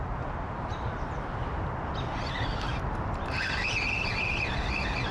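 Steady outdoor background hiss, with faint high bird chirping and warbling through the second half.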